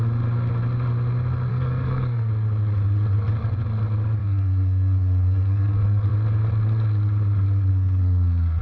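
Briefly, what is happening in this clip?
Dirt bike engine running under varying throttle, its pitch rising and falling as the rider speeds up and eases off.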